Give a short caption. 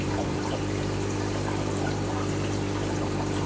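Reef aquarium running: a steady low hum of its pumps, with water trickling and splashing as it circulates.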